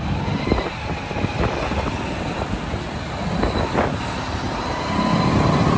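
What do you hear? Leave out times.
Road traffic noise from motorcycles and other vehicles moving along a highway.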